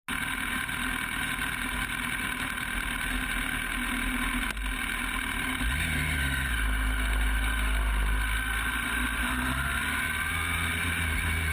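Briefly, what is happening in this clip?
Sport motorcycle engine heard from on board, accelerating and shifting up through the gears, its pitch rising and dropping back again and again, with a rushing noise of wind over the bike.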